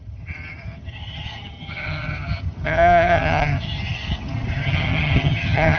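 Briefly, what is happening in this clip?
Zwartbles ewes bleating as the flock runs in, a string of wavering calls from several sheep, growing louder.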